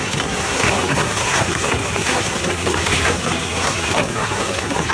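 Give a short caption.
Twin-shaft shredder's toothed rotors gripping and tearing apart a tractor tyre: a loud, dense tearing noise full of sharp cracks and snaps over a steady low machine hum.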